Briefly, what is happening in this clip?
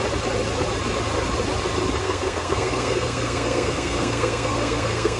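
Suzuki Bandit 600 motorcycle's inline-four engine running under way, its pitch rising and falling several times with throttle and gear changes, under wind noise.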